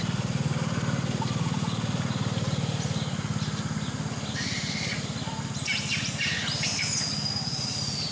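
A steady low hum throughout, with a few sharp bird chirps about five and a half seconds in and then a long, high whistled bird call lasting over a second.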